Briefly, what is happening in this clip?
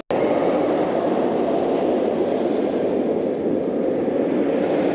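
Afterburn, a B&M inverted steel roller coaster: a train running along the track overhead, a steady rumbling noise that barely varies.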